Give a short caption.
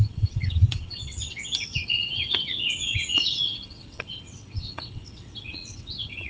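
Wild birds chirping and singing in quick clusters of short notes, in several spells.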